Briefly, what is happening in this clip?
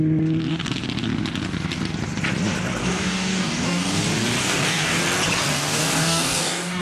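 Rally car engine revving hard as the car accelerates along a gravel stage, its pitch climbing in several steps through the gear changes.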